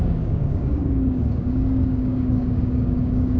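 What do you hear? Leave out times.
Scania N230UD OmniCity double-decker bus heard from inside, its five-cylinder diesel and gearbox whining over a steady low rumble.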